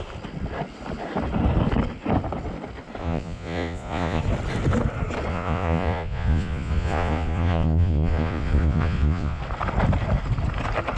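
Mountain bike descending a steep, rocky dirt trail: tyres rolling over dirt and loose stones, the bike rattling with frequent sharp knocks over bumps, and wind rushing over the microphone.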